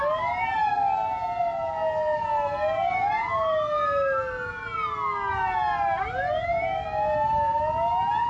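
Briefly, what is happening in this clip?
Several ambulance sirens wailing at once, out of step with one another, each slowly rising and falling in pitch, over the low running of the vans' engines.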